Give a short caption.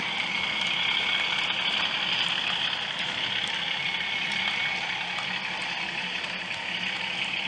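Sound-fitted OO gauge model diesel locomotive's engine sound running steadily, with a low hum and a high whine.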